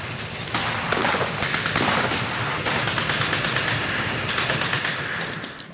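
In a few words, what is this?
gunfire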